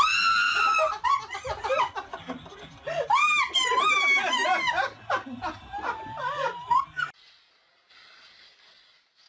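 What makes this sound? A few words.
woman screaming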